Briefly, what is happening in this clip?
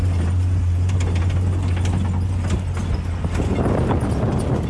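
Open-top jeep's engine droning steadily while it drives, heard from the back seat with wind buffeting the microphone. Scattered knocks and rattles come from the rough track.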